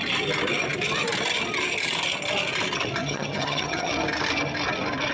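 A crowd talking, with rattling and scraping from a chain hoist and its rope rigging.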